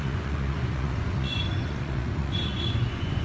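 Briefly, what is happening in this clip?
Steady urban road traffic: a continuous low rumble of engines and tyres.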